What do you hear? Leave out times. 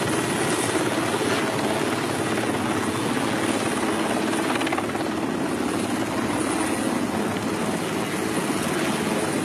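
Military transport helicopter hovering close overhead with an underslung load on a long sling line: steady, loud rotor and turbine noise.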